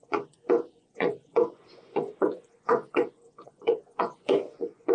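Light, uneven clicks, often in pairs, as the bell housing of a brushless outrunner motor is turned slowly by hand on its shaft, which is chucked in a drill press.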